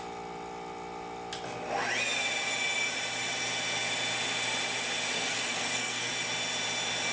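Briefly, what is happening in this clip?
A steady motor hum.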